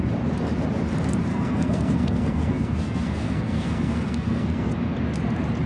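Steady low rumble of a Shinkansen bullet train running at speed, heard from inside the passenger car.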